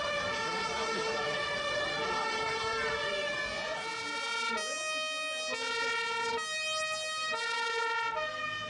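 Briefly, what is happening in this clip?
German fire engines' two-tone sirens (Martinshorn) sounding together and out of step as the turnout pulls away.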